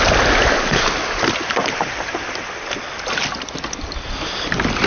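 Fishing kayak being launched through shallow water at the shore: water sloshing and splashing around the hull and the paddler's feet, with a few sharp knocks of gear on the hull between one and two seconds in. Wind rumbles on the microphone.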